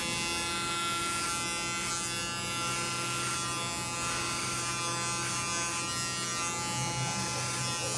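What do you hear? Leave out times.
Electric hair clippers buzzing steadily as they cut short hair at the sides and back of a man's head.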